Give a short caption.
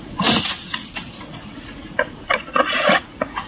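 Machete hacking at brush and branches: irregular sharp chops and cracks of snapping wood.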